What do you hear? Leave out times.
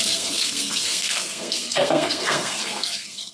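Water poured from a plastic dipper over a person and splashing onto a tiled floor, in a bucket bath.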